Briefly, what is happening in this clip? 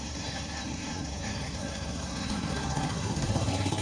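Roadside traffic.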